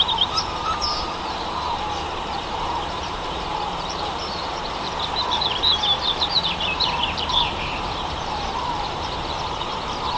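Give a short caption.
Small birds chirping again and again over the steady low rumble of an automated side-loader garbage truck's engine.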